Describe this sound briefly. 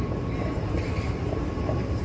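Steady low rumble of metro station ambience with a faint, thin, steady hum above it, unchanging throughout.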